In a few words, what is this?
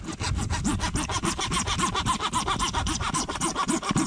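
hand saw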